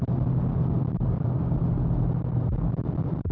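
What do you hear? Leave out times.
Motorcycle engine running at a steady speed while riding, a constant low hum under the rush of wind on the microphone.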